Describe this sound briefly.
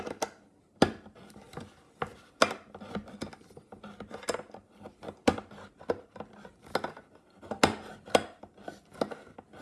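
Hand-held steel lever-type can opener cutting around the lid of a tin can.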